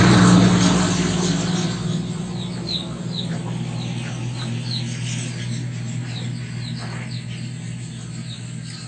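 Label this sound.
crickets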